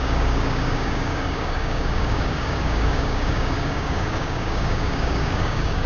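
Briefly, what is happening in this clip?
Steady low rumble of a moving coach's engine and tyres heard from inside the front cabin, with road noise over it.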